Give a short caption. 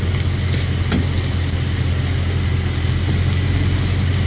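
A vehicle engine idling: a steady low hum, with a few faint clicks and knocks over it.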